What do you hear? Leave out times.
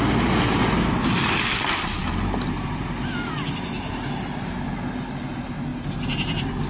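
JCB backhoe loader's diesel engine running as the machine drives with a loaded front bucket, growing louder as it comes close.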